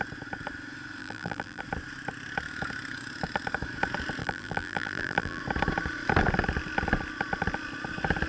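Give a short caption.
A Yamaha TTR125's small single-cylinder four-stroke engine runs steadily on a dirt trail ride, with frequent knocks and rattles as the bike bumps over rough ground. A few sharper cracks stand out.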